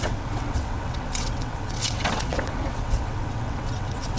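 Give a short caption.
Pages of a printed comic book being turned and handled: a series of short paper rustles and swishes over a steady low hum.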